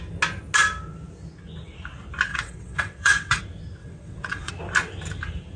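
Metal chakli press (sorya) being handled: a scattering of sharp metallic clicks and clinks as its parts knock together, the loudest about a second in and just after three seconds.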